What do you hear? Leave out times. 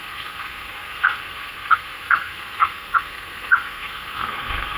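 Small birds pecking at grain on a wooden feeder tray, close up.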